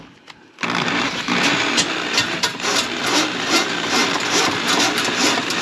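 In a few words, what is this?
drain snake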